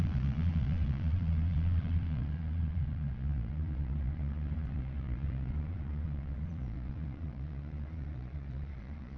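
Four jet engines of an Airbus A340 at takeoff thrust, a deep steady rumble that fades as the airliner moves away on its takeoff roll and climbs out.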